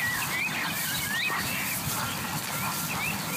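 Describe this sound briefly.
Wild birds singing and calling, faint.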